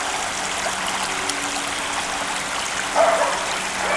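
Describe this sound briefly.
Creek water running.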